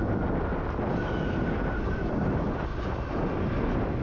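Wind rushing over the camera microphone on an electric mountain bike ridden at about 20 mph: a loud, steady rumble with a faint thin whine that comes and goes.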